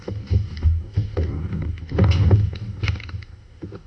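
Paintball markers firing in irregular pops, some in quick strings, over a rumbling, knocking handling noise from the moving camera.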